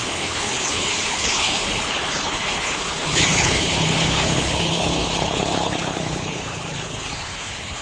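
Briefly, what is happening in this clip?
Street traffic ambience.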